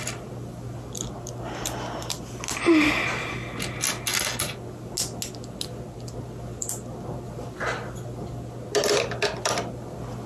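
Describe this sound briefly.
Lego pieces being handled and pressed together: scattered light plastic clicks and rustles.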